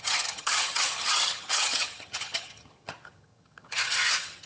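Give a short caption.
Small plastic beads rattling and dropping onto a glass dish of slime base.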